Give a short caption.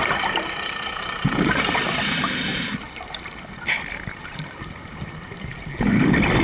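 Scuba diver breathing through a regulator underwater.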